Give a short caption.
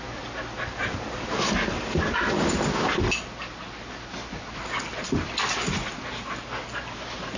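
Two dogs play-fighting: short dog vocalisations come in several bursts.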